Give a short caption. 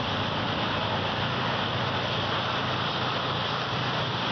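Diesel locomotive approaching at low speed.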